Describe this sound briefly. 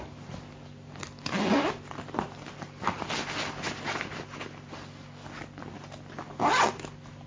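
Zipper on the front pocket of a canvas shoulder bag being pulled.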